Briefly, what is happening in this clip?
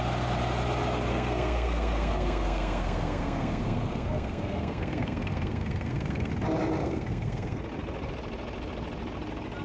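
Swaraj 744 XT tractor's three-cylinder diesel engine labouring under a fully loaded trolley on a sandy climb.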